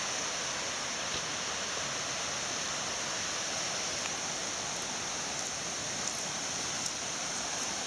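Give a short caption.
Rushing water of a creek and waterfall.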